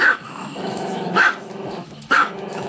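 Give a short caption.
A small dog howling with its muzzle raised.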